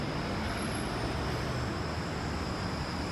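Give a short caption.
Steady city road traffic.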